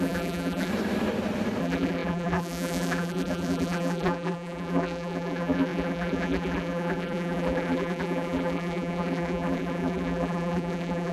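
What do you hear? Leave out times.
Electric suburban train (elektrichka) running, heard from inside the carriage: a steady motor hum with wheel and rail noise and scattered clicks.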